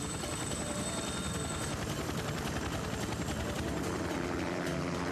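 Helicopter in flight: steady, rapid chop of the main rotor blades over the engine noise, with a thin high whine during the first two seconds.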